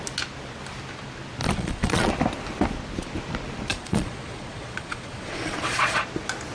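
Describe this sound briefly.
Intermittent scraping and clicking of food tins and a stainless steel compartment tray being handled.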